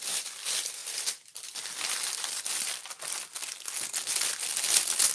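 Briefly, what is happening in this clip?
Clear plastic bags of diamond-painting drills crinkling as they are handled and sorted.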